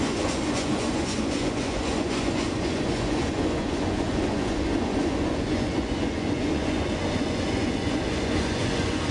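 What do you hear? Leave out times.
Freight train cars rolling past, a steady loud noise of steel wheels running on the rails.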